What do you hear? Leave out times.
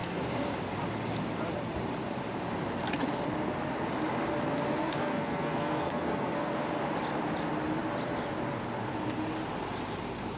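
Steady rush of road and wind noise while riding a Kaabo Wolf King GT dual-motor electric scooter through traffic.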